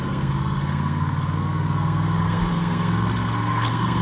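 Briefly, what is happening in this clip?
Chevrolet Impala's engine heard from inside the cabin, pulling under acceleration.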